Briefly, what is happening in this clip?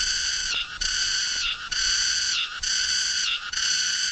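Cicada singing.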